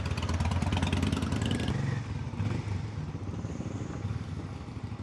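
Royal Enfield motorcycle engine running as the bike pulls away at low speed, with a fast, even beat. There is a rattling clatter over it until about one and a half seconds in, and then it settles a little quieter.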